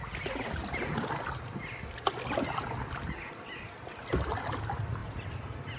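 Open canoe under way on a river: paddle strokes and water splashing and lapping against the hull in small, irregular splashes, over a low steady rumble.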